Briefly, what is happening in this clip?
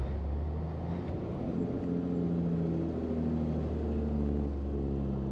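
Semi truck's diesel engine heard from inside the cab as it pulls a heavy trailer load, a steady low drone with its pitch shifting up and down as the driver works the throttle.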